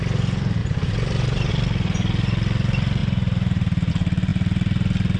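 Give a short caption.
Small quad-bike (ATV) engine running steadily and low-pitched.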